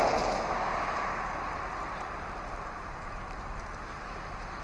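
Rushing noise of a passing vehicle, loudest at the start and slowly fading away.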